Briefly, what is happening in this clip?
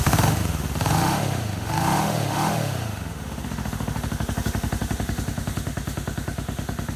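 1971 Honda CB450's parallel-twin engine idling steadily.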